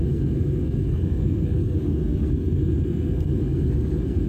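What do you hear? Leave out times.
Steady cabin rumble of an Airbus A320-251N in flight: its CFM LEAP-1A engines and airflow, heard from inside the cabin.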